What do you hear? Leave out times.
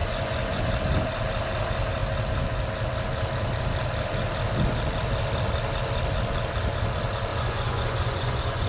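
2009 Porsche Panamera Turbo's 4.8-litre V8 running, with steady engine and road noise.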